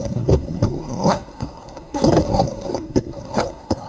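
Skateboard knocks and landings: a run of sharp clacks of the board on the ground, the two loudest about two seconds in and near the end, over the rumble of rolling wheels.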